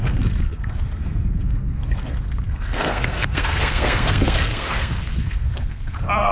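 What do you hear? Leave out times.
Wind buffeting the microphone over choppy water, with water slapping and splashing around a plastic kayak.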